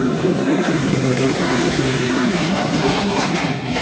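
An engine running close by, a steady low hum that fades somewhat near the end, with cloth rubbing against the microphone.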